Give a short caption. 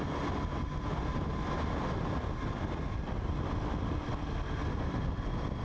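Sport motorcycle engine running at a steady cruising speed under heavy wind rushing over the microphone. The engine note holds nearly steady, drifting only slightly in pitch.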